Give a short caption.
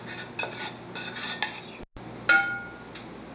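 Stainless steel saucepan clinking and tapping against a ceramic mixing bowl while a wooden spoon scrapes melted butter and brown sugar out of it. The sound is a scattered series of short knocks, a few with a brief metallic ring.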